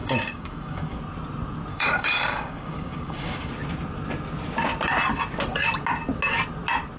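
Whole spices dropped into hot coconut oil in an aluminium pressure cooker, with a ringing clink about one and a half seconds in and a faint sizzle. From about four and a half seconds in, a wooden spatula stirs them, knocking and scraping against the metal pot several times a second.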